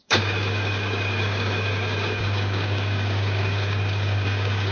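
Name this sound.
workshop machine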